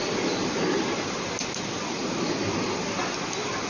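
Small neodymium ball magnets clicking as a sheet of them is bent inward by hand: two sharp ticks close together about one and a half seconds in and one more just before the end, with faint handling in between.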